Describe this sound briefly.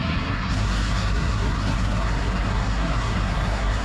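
Tractor engine running at steady revs with a boom-arm mower, a steady drone that grows louder.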